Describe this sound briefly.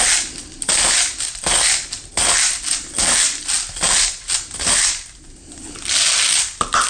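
Hand-twisted salt mill grinding coarse Himalayan pink salt.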